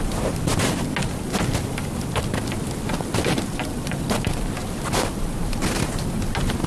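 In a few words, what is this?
clicks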